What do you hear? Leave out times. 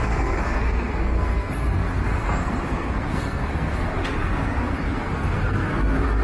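City street traffic.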